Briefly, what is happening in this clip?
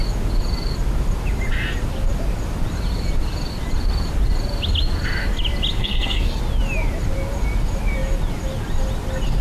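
Bush birds calling.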